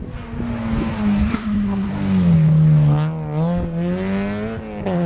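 Rally car engine running hard on a loose dusty stage, its pitch dropping about two seconds in and climbing again near the end as the revs fall and rise.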